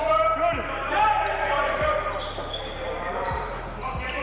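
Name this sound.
basketball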